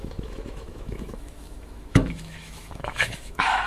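Broth being drunk straight from a tipped-up bowl. About two seconds in comes a sharp knock with a short ring, as the bowl is set back down on the table, followed by slurping from a spoon near the end.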